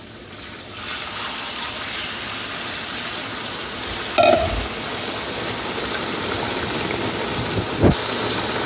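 Water poured into a hot pot of browned oxtail whose liquid has cooked down: a loud sizzle swells up about half a second in and keeps going. A sharp metallic clank comes near the middle, a knock later, and a clank of the metal lid going onto the pot right at the end.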